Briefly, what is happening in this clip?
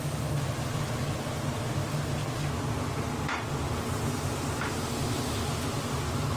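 Steady low hum with an even hiss from a kitchen ventilation fan running.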